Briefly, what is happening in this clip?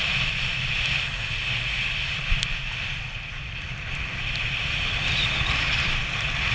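Wooden sledge runners scraping and hissing over packed snow at speed, with wind buffeting the microphone and a rumble from the bumpy track.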